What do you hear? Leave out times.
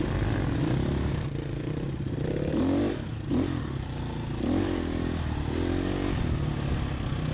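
Off-road enduro motorcycle engine under hard riding.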